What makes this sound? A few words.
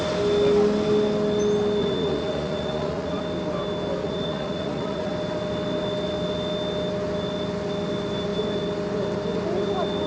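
fire truck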